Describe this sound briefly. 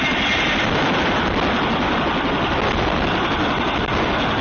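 CH-47 Chinook tandem-rotor helicopter hovering low overhead with a Humvee sling-loaded beneath it: a loud, steady rush of rotor and turbine noise, with the downwash buffeting the microphone.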